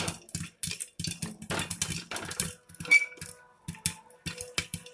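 Popcorn kernels clattering and popping inside a pressure cooker that is being shaken on the flame: a fast, irregular run of sharp clicks and knocks against the metal pot.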